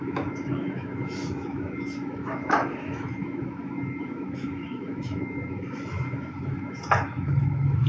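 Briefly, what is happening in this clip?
Plastic spoon tapping and scraping against a plastic syringe barrel as feeding paste is spooned in: a few scattered light clicks over a steady room hum.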